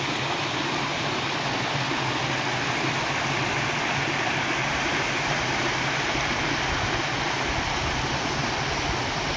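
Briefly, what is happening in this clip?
Small waterfall of spring water cascading down a sandstone bluff into a pool.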